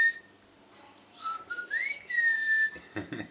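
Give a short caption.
A person whistling two calls: the first a held note with a slight upward lift.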